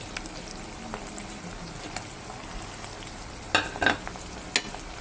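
Pressure-cooked mutton pieces and onions frying in hot oil in a kadhai, a steady sizzling crackle. A few short knocks come about three and a half seconds in and again near the end.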